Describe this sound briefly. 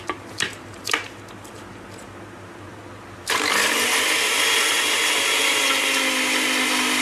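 Plastic blender jar and lid knocking and clicking as they are fitted onto an electric countertop blender.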